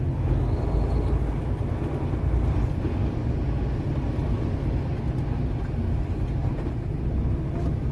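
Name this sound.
truck engine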